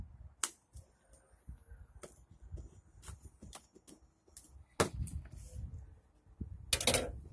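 A tall cardboard box being handled: scattered sharp knocks and taps on the cardboard, then a longer, louder rough scrape about six and a half seconds in, with wind rumbling low on the microphone.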